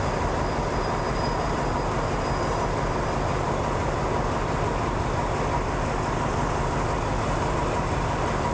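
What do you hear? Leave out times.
Alsthom diesel-electric locomotive idling with its train at a halt.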